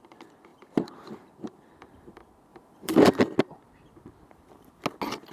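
Rustling and small knocks of a handheld camera and clothing brushing against mossy tree branches, with a loud burst of scraping rustle about three seconds in and more rustling near the end.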